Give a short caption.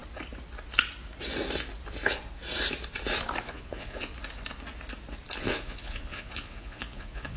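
A person biting and chewing fried skewered food close to the microphone: irregular crunchy bites come in bouts, with chewing between them.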